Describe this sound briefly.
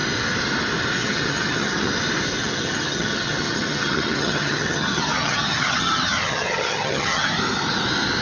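Oxy-fuel brazing torch flame running with a steady hiss as it heats a copper refrigerant line joint for brazing. The tone of the hiss sweeps and shifts several times.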